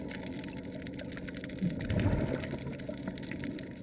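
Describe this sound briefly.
Underwater noise picked up by a diver's camera.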